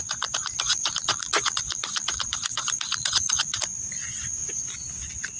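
A tarot card deck being shuffled by hand: a quick, even run of card clicks, about nine a second, that stops about three and a half seconds in.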